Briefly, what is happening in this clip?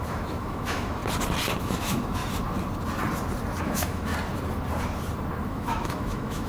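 Pokémon trading cards handled and flicked through by hand: soft rustling of card stock with scattered light clicks as the cards slide past one another.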